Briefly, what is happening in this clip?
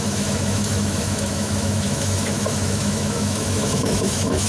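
Diced onions frying in a nonstick pan, a steady sizzling hiss.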